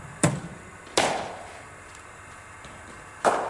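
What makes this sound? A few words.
cricket ball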